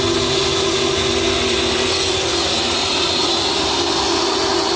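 Pressure washer running steadily during a vehicle wash: an even motor hum under a hiss.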